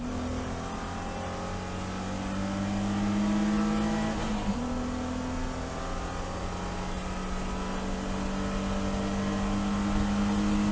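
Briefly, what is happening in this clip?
Cockpit sound of a BMW E46 330i-based race car's 3.0-litre inline-six under full throttle.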